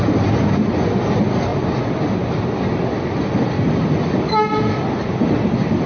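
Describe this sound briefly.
Battery-powered toy diesel locomotive running along plastic track, a steady rattling whir of its motor and wheels, pulling a matchstick coach.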